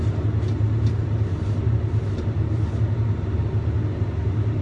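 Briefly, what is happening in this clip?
Steady low hum of a kitchen, with scattered light clicks and clinks as cookware and an oil bottle are handled.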